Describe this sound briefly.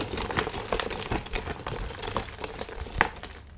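Blocks of gym chalk crushed and crumbled by hand: dense crunching and crackling with sharp snaps as the pieces break apart, in several bouts with short pauses between.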